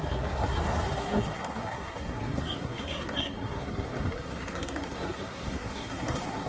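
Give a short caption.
A column of motor scooters, classic and modern, riding past one after another with their engines running, the noise swelling as each one passes.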